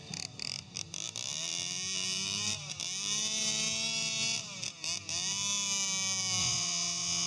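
Two-stroke chainsaw revving high while its bar cuts into a wooden log, the revs dipping and climbing back a few times as the throttle is eased and reopened.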